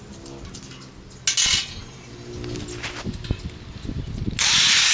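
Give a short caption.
Angle grinder with a thin cut-off disc cutting into a metal rod held in a vise.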